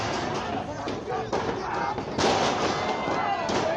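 Wrestlers' bodies slamming onto the hollow wooden ring, a loud booming bang about two and a half seconds in and a smaller one at the start, over spectators shouting.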